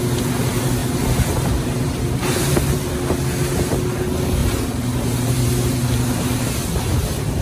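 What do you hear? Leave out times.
Motorboat under way at speed: a steady engine hum under loud rushing water and spray along the hull, with wind buffeting the microphone.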